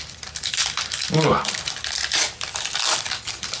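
Pokémon card booster pack wrapper being crinkled and torn open by hand, a run of quick crackles throughout.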